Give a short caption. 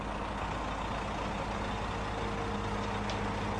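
Cement mixer truck's diesel engine idling with a steady low hum.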